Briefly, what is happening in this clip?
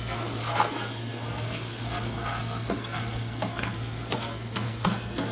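A spatula stirring and scraping onion, tomato and red chili paste frying in a frying pan, with a steady sizzle and frequent short knocks of the spatula against the pan. A steady low hum runs underneath.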